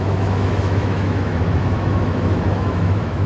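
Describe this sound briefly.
City street traffic.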